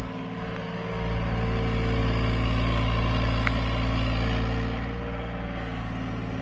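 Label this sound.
excavator engine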